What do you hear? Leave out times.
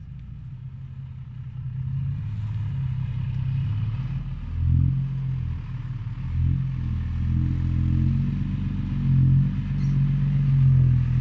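Hino dump truck's diesel engine running under load, revving up and down in steps and growing louder.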